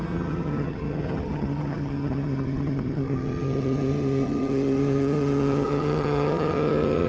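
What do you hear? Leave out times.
Yamaha R1's crossplane inline-four engine at speed, heard from onboard the bike: revs climb on the throttle and fall away on braking several times.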